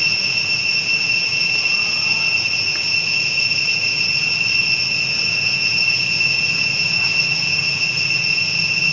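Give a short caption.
Insects droning steadily at one high pitch.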